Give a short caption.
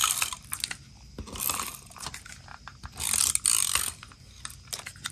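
Paper and tape being handled at a craft table.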